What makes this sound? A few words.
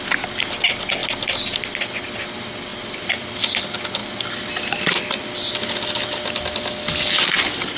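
cat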